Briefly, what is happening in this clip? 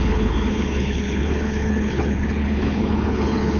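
Heavy diesel engine of a tracked excavator running steadily at close range, a deep continuous drone.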